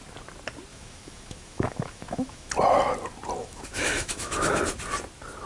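A person drinking from a canned drink: small gulping clicks, a sharp click about two and a half seconds in, then a long breathy exhale.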